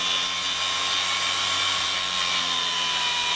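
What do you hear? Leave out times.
Milwaukee cordless angle grinder cutting through a 12 mm Kryptonite New York hardened steel security chain: a steady, loud grinding whine whose pitch sags under load.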